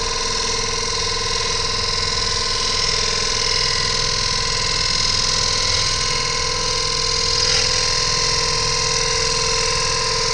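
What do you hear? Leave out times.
Bowl gouge cutting a spinning beech bowl blank on a Nova Saturn DVR lathe: a continuous hiss of wood being cut over the steady whine of the lathe's motor.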